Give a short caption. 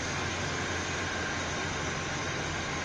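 Non-slip aluminium rod breakdown (wire-drawing) machine running at working speed: a loud, steady mechanical roar with constant whining tones over it.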